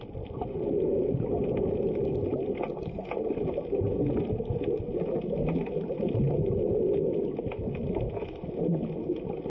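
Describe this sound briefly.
Muffled sloshing and gurgling of water around a camera held underwater while snorkeling, dull and cut off at the top, with many small irregular knocks and taps throughout.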